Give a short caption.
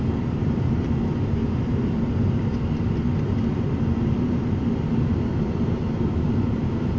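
Steady droning hum of a running machine.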